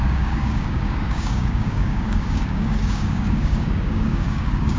Kamogawa river, Kyoto - walk along